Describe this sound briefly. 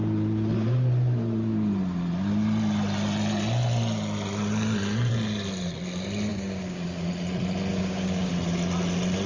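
Lamborghini V12 running at low revs with a few small throttle blips as the car creeps off and pulls away slowly.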